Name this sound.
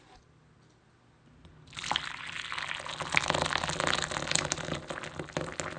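pouring water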